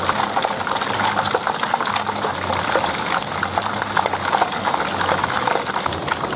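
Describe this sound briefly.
Hot oil sizzling and bubbling steadily around a whole catfish deep-frying in a wok, a dense, even crackle.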